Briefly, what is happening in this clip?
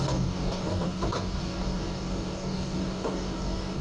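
Typing on a computer keyboard.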